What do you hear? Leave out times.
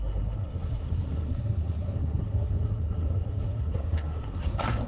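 A MAN TGX 470 truck's six-cylinder diesel engine and road noise heard inside the cab while driving, a steady low rumble.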